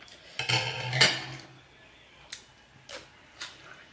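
Fork and spoon scraping and clinking on a plate while eating: a cluster of scrapes about a second in, the loudest, then a few separate light clicks.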